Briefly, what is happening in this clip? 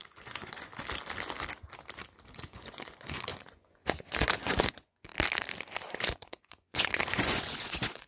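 Clear plastic wrapping on a pack of craft paper crinkling and being torn open by hand, in irregular bursts with brief pauses.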